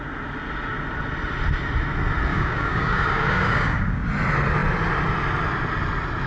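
Expressway traffic noise: a car's tyres and engine swell as it comes closer, pass at their loudest about three and a half seconds in, then fade, with a brief knock about one and a half seconds in.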